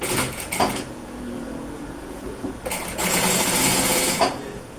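Sewing machine stitching a folded binding strip onto fabric: a few short bursts in the first second, then a steady run of stitching from about three seconds in that stops about a second and a half later.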